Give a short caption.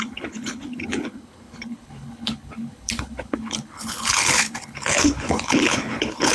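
Close-up eating sounds of crispy fried chicken: crunching bites and wet chewing.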